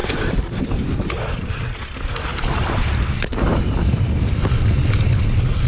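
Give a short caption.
Wind buffeting the microphone of a helmet camera on a downhill mountain bike at speed, with the rumble of tyres on loose dirt and several sharp knocks from the bike over rough ground.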